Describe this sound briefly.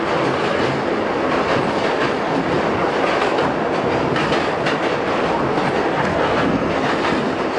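Inside a Westinghouse R68 subway car running along the track: a steady loud rumble and hiss of steel wheels on rail, with a rapid run of clicks over the rail joints.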